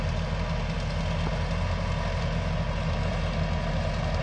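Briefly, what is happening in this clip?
Ford 500 tractor's engine idling steadily.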